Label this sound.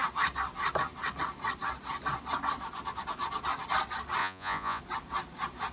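paintbrush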